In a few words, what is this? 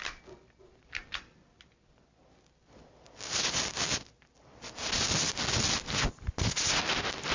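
toy gun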